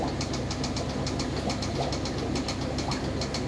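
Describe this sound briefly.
Aquarium pump running: a steady low hum with a fast, even ticking over it.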